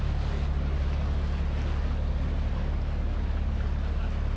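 Open canal tour boat's motor running steadily, a deep even hum, with water wash and wind on the microphone.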